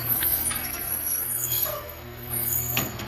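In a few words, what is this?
garbage truck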